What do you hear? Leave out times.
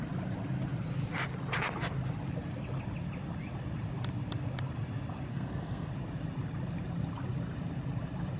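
A steady low rumble of outdoor background noise.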